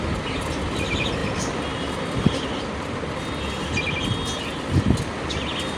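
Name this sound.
budgie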